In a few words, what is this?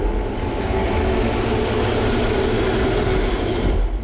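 car engine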